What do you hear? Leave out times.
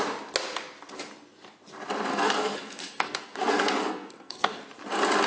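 Power cord being pulled out of the cord reel of a Dirt Devil DD7014 Popster canister vacuum cleaner in repeated pulls.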